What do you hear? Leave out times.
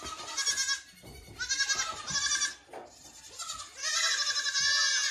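Many goats bleating at once, one call after another.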